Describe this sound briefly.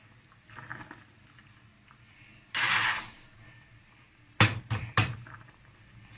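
Immersion blender being handled over a stainless steel pot of soup.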